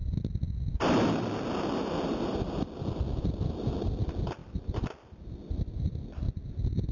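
A single shot from an 8mm Mauser vz.24 bolt-action rifle (8x57mm) about a second in. It is sudden and loud, and its report rings on for a couple of seconds as it echoes before fading.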